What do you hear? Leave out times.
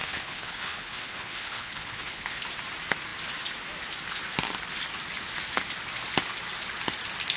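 Heavy rain falling steadily, with many individual drops ticking sharply close by.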